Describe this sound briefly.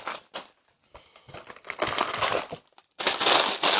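Clear plastic bags of Lego bricks crinkling as they are picked up and handled, in three long stretches.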